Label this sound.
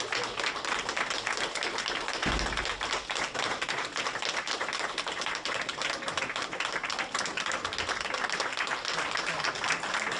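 applause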